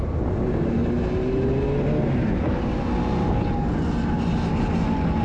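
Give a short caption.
Riding noise on a Sur-Ron electric dirt bike.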